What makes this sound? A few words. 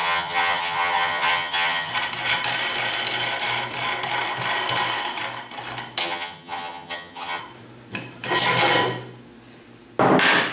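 spring compressor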